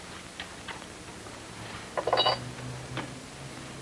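A set of keys being picked up and handled, giving a few light metallic clicks and clinks, with the loudest cluster of clinks about halfway through.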